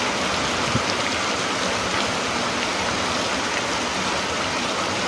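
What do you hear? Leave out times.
Steady rain, an even hiss that holds at one level without let-up.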